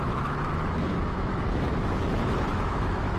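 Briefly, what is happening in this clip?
Loud, steady wind rumble on the microphone mixed with a motorcycle's engine and road noise while riding.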